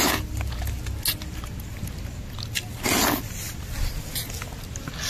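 Close-up eating sounds of a person eating rice and fish curry by hand: chewing and wet mouth smacks, with two short louder noisy sounds, about half a second in and about two thirds of the way through, and a few sharp clicks.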